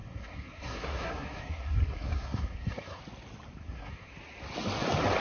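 Wind buffeting the microphone over small waves washing onto the sand, with a louder wash of water about four and a half seconds in.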